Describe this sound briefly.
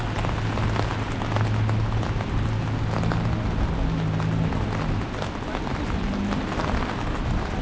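Steady hiss of rain and car tyres on wet city streets.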